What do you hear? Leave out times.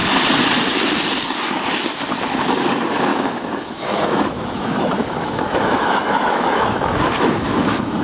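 Snowboard sliding and scraping over packed groomed snow, with wind noise on the microphone from the downhill speed; the rush swells and dips through the turns.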